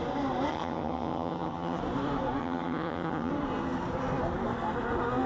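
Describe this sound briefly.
Several RX150 rallycross buggy engines racing, their pitch rising and falling as the drivers rev, shift and lift. The engines overlap with no pause.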